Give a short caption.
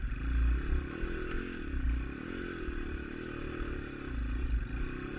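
Pit bike's YX 140 four-stroke single-cylinder engine running at low, uneven revs while stopped.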